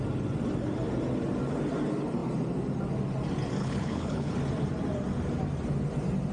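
Roadside street traffic with a motor vehicle engine running steadily, a low even hum under the traffic noise, cutting in abruptly just after the start.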